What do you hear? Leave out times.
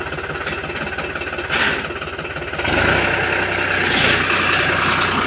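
New Holland tractor's diesel engine running steadily with a rapid, even knock.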